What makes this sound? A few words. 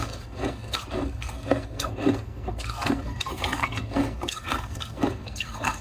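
ice chewing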